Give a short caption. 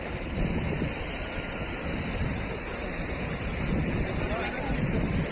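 Wind rushing over a phone microphone in a steady noise, with brief snatches of people's voices a couple of times.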